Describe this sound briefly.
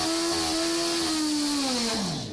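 Drag racing motorcycle engine idling and being blipped.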